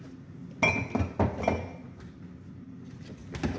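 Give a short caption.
Kitchen handling clatter: glass bottles clinking and knocking as they are set down on the counter, one clink ringing briefly.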